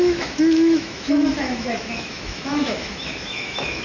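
A series of short hooting calls, four in about three seconds, each held at one pitch. The third call slides down at its end. Faint, high bird chirps follow near the end.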